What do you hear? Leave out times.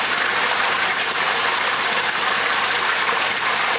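Steady rushing of running water into a koi pond, even and unbroken throughout.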